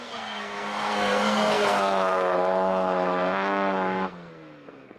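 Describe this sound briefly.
Rally cars at full throttle on a gravel stage, passing one after another, engines revving hard and dropping back through gear changes.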